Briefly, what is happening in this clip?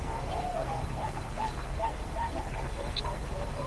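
A flock of waterfowl calling: many short calls overlapping one another, over a steady low rumble.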